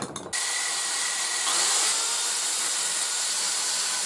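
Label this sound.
electric drill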